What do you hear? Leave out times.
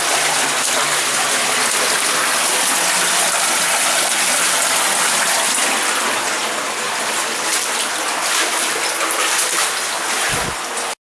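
Steady rush of flowing water from a stream in the cave.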